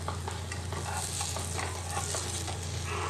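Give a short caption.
Pancake frying with a light sizzle in a non-stick kadai, with scattered clicks and scrapes of a metal spatula against the pan.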